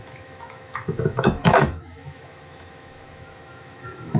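Computer keyboard and mouse clicks: a few light clicks, then a quick run of sharp clicks and knocks between one and two seconds in, and a few more clicks near the end.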